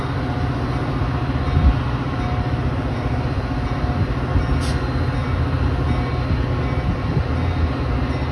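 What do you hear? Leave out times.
Metra diesel locomotive running with a steady low engine hum.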